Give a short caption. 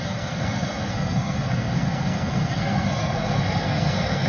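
Boeing 717 jet airliner's twin rear-mounted Rolls-Royce BR715 turbofans running steadily as it taxis and turns onto the runway.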